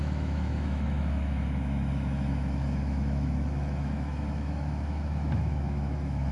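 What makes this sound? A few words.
skid steer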